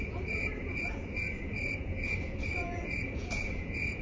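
A cricket chirping steadily, about two short high chirps a second.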